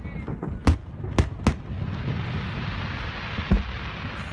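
Aerial fireworks shells bursting: four sharp bangs in the first two seconds and another near four seconds in, with a steady hiss under them from about two seconds in.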